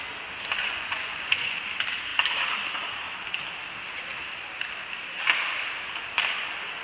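Ice hockey play: a steady hiss of skates on the ice with scattered sharp clacks of sticks and puck, the loudest a little before five and a half seconds in.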